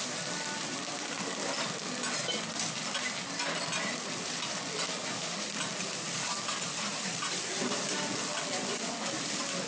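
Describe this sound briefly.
Rice sizzling in garlic oil on a teppanyaki steel griddle, steady throughout. Metal spatulas scrape and click on the hot plate as the rice is stirred.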